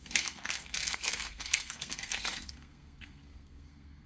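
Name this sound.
plastic bag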